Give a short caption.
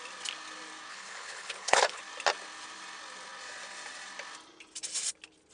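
Steady hum of a workshop machine, with a few sharp hammer knocks on wood.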